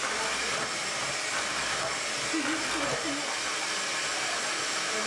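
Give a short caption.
Electric hand mixer running steadily, its beaters whisking a pale mixture in a bowl.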